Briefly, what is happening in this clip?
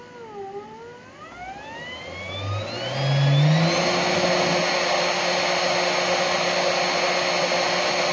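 Homemade CNC milling machine's spindle motor spinning up.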